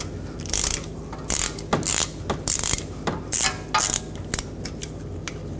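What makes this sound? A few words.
ratchet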